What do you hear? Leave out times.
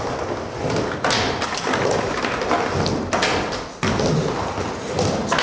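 Skateboard rolling back and forth on a wooden mini ramp.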